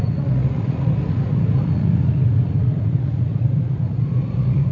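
Chicken pakora pieces deep-frying in hot oil, bubbling and sizzling, over a steady low rumble that is the loudest part of the sound.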